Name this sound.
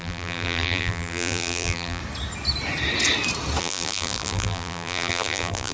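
footsteps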